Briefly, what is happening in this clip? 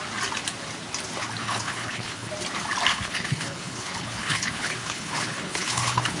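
Hands swishing and rubbing young green tamarind pods and chilies in a stainless steel bowl of water.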